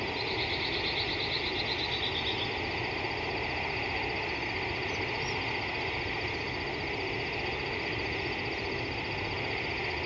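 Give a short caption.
Steady outdoor wildlife ambience: a continuous high, thin trill and a hissing chorus of calling animals over a low rumble of wind on the microphone.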